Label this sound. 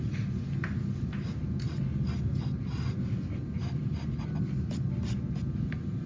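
pencil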